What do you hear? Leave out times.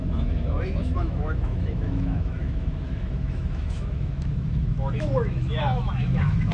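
Motorsport paddock ambience.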